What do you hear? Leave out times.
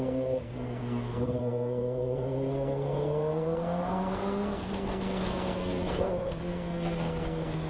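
Kawasaki ZX-10R inline-four engine running under way through the gears.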